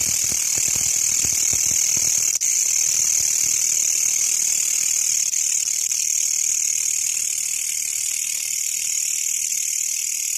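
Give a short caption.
Dense chorus of night insects.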